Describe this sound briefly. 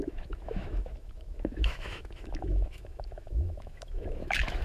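Water sloshing, gurgling and splashing around a dog-harness-mounted GoPro Hero4 Silver as the dog goes into the water and the camera dips under, with many sharp knocks against the camera. Several loud surges of splashing.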